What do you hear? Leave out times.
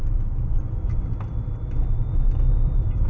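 Car road and engine noise picked up inside the cabin by a dashcam microphone: a steady low rumble that grows slightly louder as the car pulls away and gathers speed.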